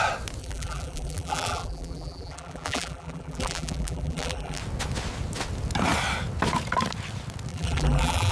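Wood campfire crackling, with irregular sharp pops and snaps of burning sticks, the loudest few about six to seven seconds in, and a rushing swell near the end.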